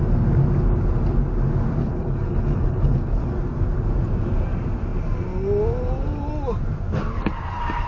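Steady road and engine rumble of a car driving, picked up by a dashcam inside the cabin. About five seconds in, a short rising whine; near the end, a sharp knock followed by a steady high tone.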